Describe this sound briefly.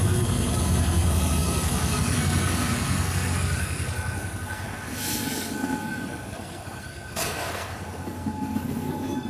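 Freight train passing close by.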